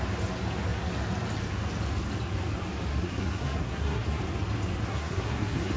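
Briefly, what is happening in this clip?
A steady low hum like a running ventilation fan, with a couple of sharp clicks and brief snatches of voices.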